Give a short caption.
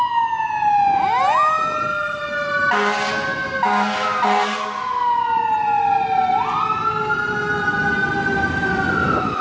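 2021 Spartan MetroStar fire engine pulling out with its engine running.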